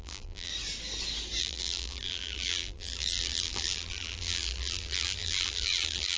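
Wild birds calling in a dense run of harsh squawks, each falling in pitch, loudest about five and a half seconds in.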